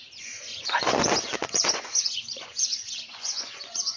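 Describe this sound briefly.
Small birds chirping in a steady, repeated pattern of short high notes.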